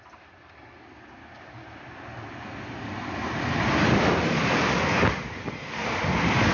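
South Western Railway Class 444 electric multiple unit passing through the station at speed: a rushing noise of wheels and air that grows steadily as it approaches and is loudest for the last few seconds, with a brief dip about five seconds in.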